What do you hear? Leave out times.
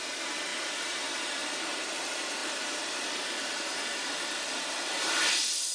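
A few sharp clicks.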